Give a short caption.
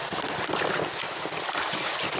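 Sea water splashing and slapping irregularly around a kayak, with wind on the microphone.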